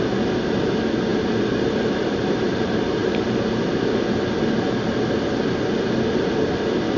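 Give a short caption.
Steady blowing of a hot-air rework station as it heats the solder balls on a GPU memory chip during reballing, the balls reflowing onto their pads.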